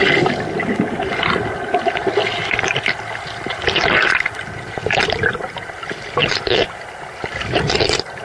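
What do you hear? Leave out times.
Muffled underwater sound picked up by a submerged camera: gurgling water and bubbles.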